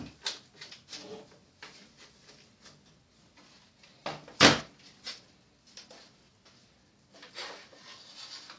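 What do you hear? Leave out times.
Knocks, scrapes and rattles of a bare LCD panel with a thin sheet-metal back being handled and shifted on a wooden workbench.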